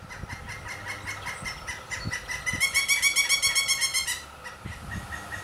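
Pileated woodpecker nestlings begging from the nest cavity: a rapid, steady chatter of about eight calls a second, swelling louder and harsher for about a second and a half midway.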